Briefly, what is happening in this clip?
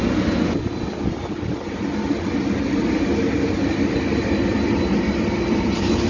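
KLIA Transit electric train at a station platform with a steady running hum.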